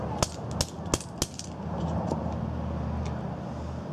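Fire piston struck several times with the flat of the hand, about four sharp pops in quick succession in the first second and a half, each one driving the plunger into the cylinder to heat the air and light a piece of tinder cord in the tip.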